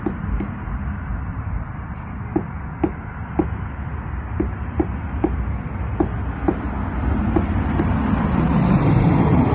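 Woodpecker pecking at a tree trunk: about a dozen single sharp knocks, mostly about half a second apart with short pauses between runs, over a steady low rumble that swells near the end.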